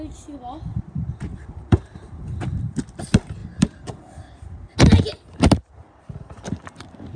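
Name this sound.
basketball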